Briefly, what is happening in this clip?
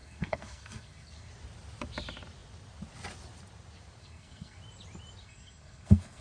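A few sharp knocks and thumps as potatoes and dried potato plants are handled in a hand harvest.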